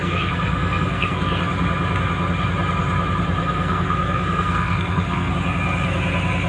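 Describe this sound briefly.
Steady machinery drone from a moored fishing boat's engine: a low hum with a higher whine laid over it.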